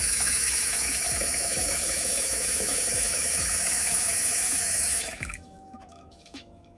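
Kitchen tap running into a small stainless steel saucepan of eggs in a steel sink, filling it with water for boiling. The water cuts off abruptly about five seconds in.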